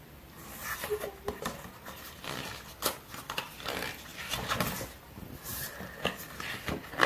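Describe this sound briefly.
Pages of a K-pop album's photo book being turned and handled: a quiet, irregular run of short paper rustles and flicks.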